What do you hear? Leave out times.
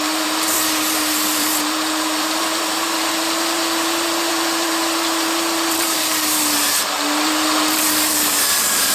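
Angle grinder fitted with a sanding disc and clamped to the bench as a disc sander, running while a piece of wood is sanded against it; its whine dips briefly in pitch each time the wood bears on the disc.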